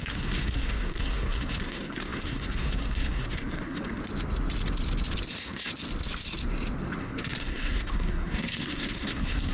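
Intermittent light scratching and rubbing in uneven bursts, the sound of hands working on a graphics card during teardown and cleaning.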